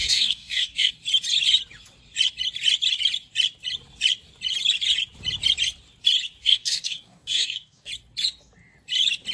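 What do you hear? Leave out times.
A flock of budgerigars chirping and chattering.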